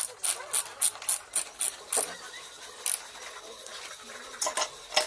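A run of sharp clicks, about four a second, then a few scattered ones, from hands working the motorcycle horn and its mounting parts into place.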